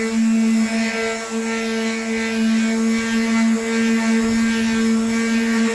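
Black & Decker electric sheet sander with a dust bag running steadily with a humming motor, its sandpaper scrubbing over a painted metal body panel to take off chipping paint.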